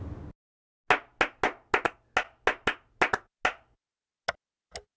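A run of about eleven sharp handclaps in a quick, syncopated rhythm, followed by three softer, sparser claps: an audio logo sting for the closing brand card.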